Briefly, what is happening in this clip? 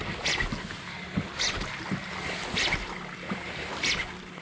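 Fishing boat trolling through choppy water: a steady low motor hum.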